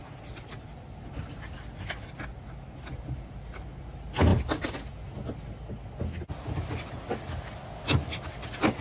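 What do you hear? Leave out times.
Hobie Mirage pedal drive being taken apart by hand: the drum is worked off the spine assembly, with scattered clicks, knocks and clatter of plastic and metal parts.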